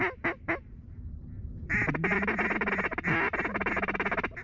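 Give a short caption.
Mallard duck call blown in four long runs of rapid quacks and feed-call chatter, with short pauses between.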